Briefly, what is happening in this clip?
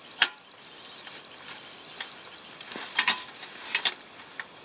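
Irregular sharp clicks and clacks of a cassette butane gas can being fitted into the holder of a small Gaspia portable gas heater and its latch being worked, some in quick pairs, over a faint hiss.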